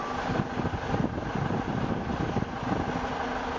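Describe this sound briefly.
Steady machine hum with a rumbling low end and a few held tones.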